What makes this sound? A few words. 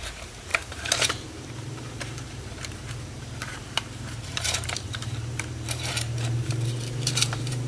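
hand tools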